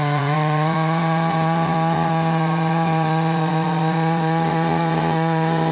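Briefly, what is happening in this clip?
Stihl MS 382 two-stroke chainsaw running at high revs as it cuts through a large tree trunk. Its engine note dips briefly again and again as the chain loads up in the cut.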